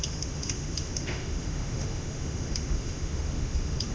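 Thin stream of water trickling from a wall-mount faucet into a stainless steel sink over a steady low rumble, with small irregular ticks, a cluster of them in the first second and a few single ones later. Flow is weak because air is trapped in the supply hose, an airlock.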